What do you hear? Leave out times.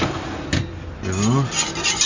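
Wire whisk beating flour into melted butter in a stainless steel pot to make a roux.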